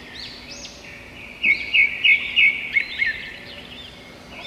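Birds chirping: repeated short high whistled calls that rise and fall, with a run of about five quick, louder chirps from about one and a half to three seconds in.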